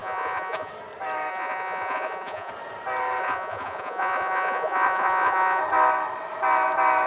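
Sound-equipped HO scale model locomotive blowing its multi-note chime horn in a string of blasts, some short and some long, over a steady rolling hiss.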